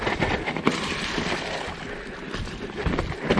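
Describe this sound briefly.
Mountain bike rolling fast down a wet, rooty trail: wind rushing over an action camera's microphone, with tyre noise and a scattering of sharp knocks and rattles as the bike hits roots.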